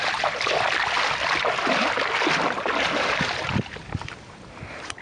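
Water splashing and sloshing in the shallows at a lake's edge for about four seconds, then it quietens, with a few sharp clicks near the end.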